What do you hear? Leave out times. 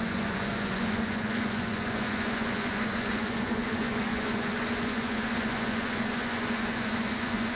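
DJI F450 quadcopter's motors and propellers whining steadily, heard through its onboard camera over a steady rushing noise.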